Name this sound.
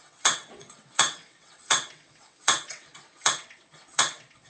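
lamp pump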